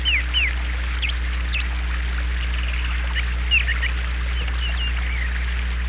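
Birds chirping: a scattered string of short, quick chirps, some falling in pitch and some high and twittering, heard faintly over a steady soft hiss and low hum.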